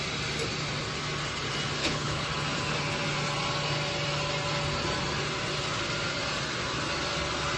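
Automatic liquid-soap bottle filling line running: a steady mechanical hum and hiss, with a few faint clicks.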